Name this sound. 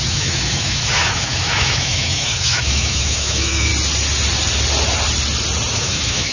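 pressure washer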